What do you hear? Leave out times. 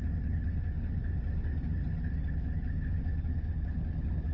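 Fishing boat's engine running steadily: a constant low drone with a steady higher whine over it.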